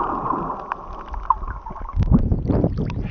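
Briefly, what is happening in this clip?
Muffled underwater sound picked up by a camera in a waterproof housing: water rushing and rumbling around it as the swimmer moves.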